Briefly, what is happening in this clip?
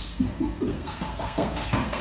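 Shower water spraying and splashing onto a tiled shower floor, with irregular splashes as a Great Dane puppy plays in the spray.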